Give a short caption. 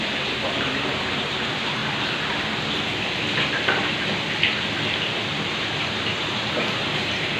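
Steady rush of water running and splashing over rocks.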